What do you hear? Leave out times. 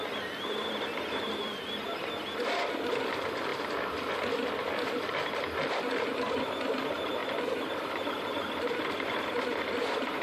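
Picaso 3D Builder printer printing: its stepper motors whine in a high tone that wavers up and down in pitch as the print head moves, over a steady whirring bed of motor and fan noise, with a few faint clicks.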